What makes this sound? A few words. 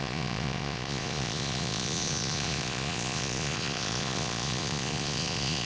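spindle sander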